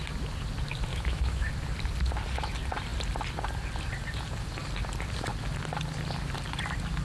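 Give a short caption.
A group of cats eating rice and fish from a metal tray: irregular small wet chewing and licking clicks over a low steady hum.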